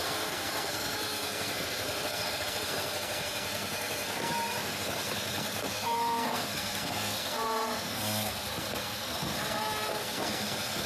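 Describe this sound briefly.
Dense crackling and popping of firecrackers and fireworks.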